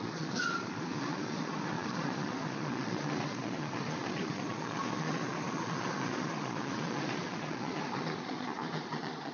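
Waratah double-deck electric train passing along the platform: a steady running noise of wheels and traction equipment that builds as the train comes alongside and eases off near the end, with a short high-pitched tone about half a second in.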